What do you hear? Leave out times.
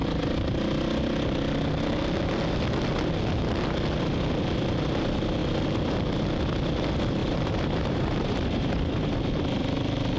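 Dirt bike engine running loud and close, its pitch rising and falling with the throttle as the bike picks its way along a rough trail, over a heavy low rumble.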